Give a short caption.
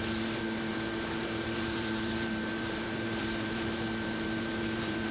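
Skywalker X-8 flying wing's pusher motor and propeller heard from the onboard camera in cruising flight: a loud, steady drone at constant pitch, with the rush of air over the airframe.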